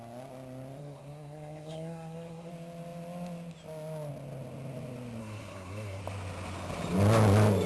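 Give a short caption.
Rally cars running flat out along a gravel stage, their engines revving hard with sudden breaks in the note at gear changes and lifts.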